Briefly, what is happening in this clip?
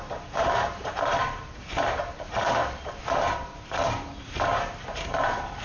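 Coconut being grated by hand against the raised grater rim of a stainless steel plate.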